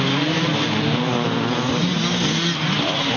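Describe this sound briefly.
Two-stroke motocross bikes racing past, their engines revving up and down over the jumps, several engine notes overlapping and rising and falling in pitch.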